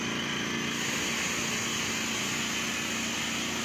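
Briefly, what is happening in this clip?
Truck-mounted down-the-hole water well drilling rig at work: its engine and air compressor run steadily while compressed air blasts rock dust and cuttings out of the borehole, with a fast, even pulsing of the hammer underneath.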